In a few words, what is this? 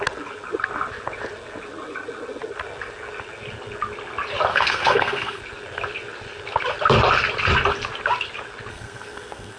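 water splashing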